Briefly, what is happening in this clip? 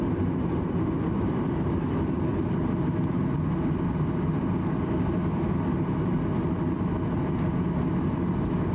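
Cabin noise inside a Boeing 737-800 while taxiing: a steady rumble and hum from its CFM56-7B engines at taxi thrust.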